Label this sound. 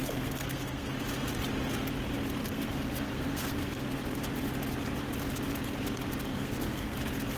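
filler spreader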